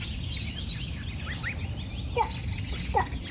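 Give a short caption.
Ducklings peeping: a few faint chirps.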